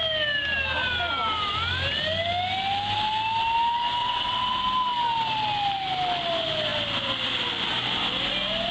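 Fire truck siren in a slow wail, falling, rising, falling and starting to rise again near the end, over a low rumble and the hiss of floodwater spraying from the truck's wheels.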